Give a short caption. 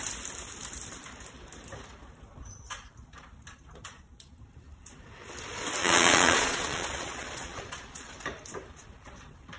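Salt water poured from a glass onto an iron rail and salt crystals on an acrylic shelf, splashing and trickling in several separate pours that swell and fade.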